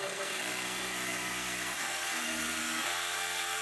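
Cordless hammer drill boring into a wall, running steadily under load, with its motor tone shifting slightly about halfway through.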